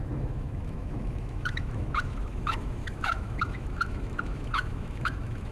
equipment used: M-Audio MicroTrack II
Squeaky escalator in Peel Metro near the Rue Metcalfe exit